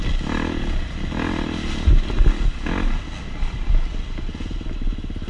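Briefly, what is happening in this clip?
KTM 250 SX two-stroke dirt bike racing off-road, its engine revving up and falling back again and again, with a few sharp knocks and clatter along the way.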